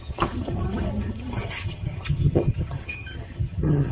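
Footsteps on a paved alley: a few irregular knocks over a low, uneven rumble, with brief bits of voices.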